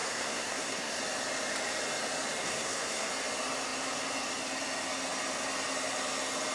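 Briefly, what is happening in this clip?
Blow dryer running steadily, a rush of air with a faint hum under it, drying a wet puppy's coat.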